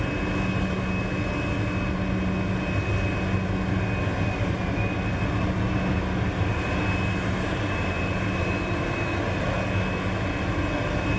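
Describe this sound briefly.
Liebherr R974 crawler excavator's diesel engine running under working load as it digs and swings.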